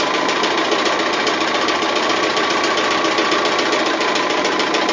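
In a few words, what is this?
sewing machine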